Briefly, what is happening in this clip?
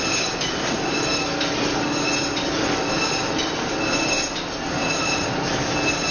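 Automatic poultry cut-up line running.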